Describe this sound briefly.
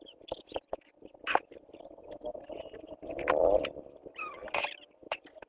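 Thin plastic shopping bags rustling and crinkling in quick, irregular crackles as goods are packed into them.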